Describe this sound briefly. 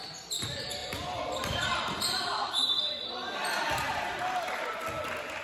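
Basketball bouncing on a wooden sports-hall floor, repeated knocks echoing in the large hall, under indistinct voices from players and spectators.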